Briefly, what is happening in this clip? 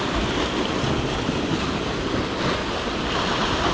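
Sea waves washing steadily against shore rocks, with wind buffeting the microphone.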